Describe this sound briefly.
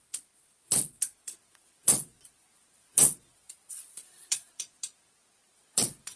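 Hand hammer blows on a red-hot steel axe head on an anvil, some landing on a handled punch held against the hot steel; several blows leave a bright metallic ring.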